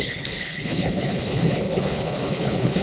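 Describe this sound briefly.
Whole chickens grilling in a frying pan.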